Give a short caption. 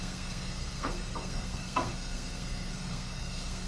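Steady low electrical hum.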